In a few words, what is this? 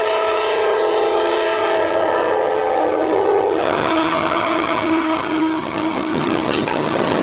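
freight train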